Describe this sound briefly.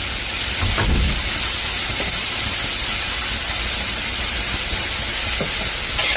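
Thin meat slices sizzling steadily on a ridged cast-iron grill pan.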